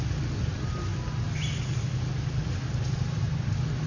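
Steady low rumble of a running engine, with a brief high squeak about one and a half seconds in.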